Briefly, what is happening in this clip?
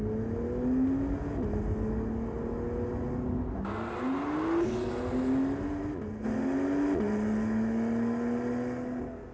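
Porsche 911 (991.2) twin-turbo flat-six through a QuickSilver active sport exhaust, accelerating hard through the gears: the engine note climbs again and again, each rise cut off by an upshift and starting lower.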